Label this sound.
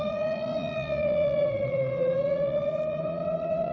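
siren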